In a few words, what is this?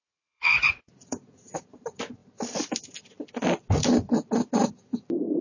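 frog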